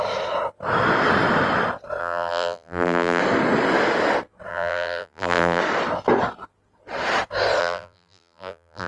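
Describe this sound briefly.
Someone blowing on hot food to cool it.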